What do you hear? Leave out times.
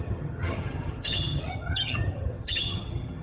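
Budgerigars chirping.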